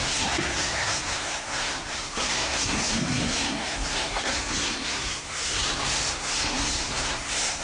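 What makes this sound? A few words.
writing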